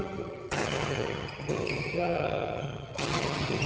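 Badminton rackets striking a shuttlecock in a rally, two sharp hits about two and a half seconds apart, ringing slightly in the hall.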